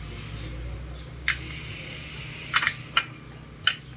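A few sharp metal clicks and clinks as a stainless-steel pressure-cooker lid and its handle are handled, with a soft hiss between them.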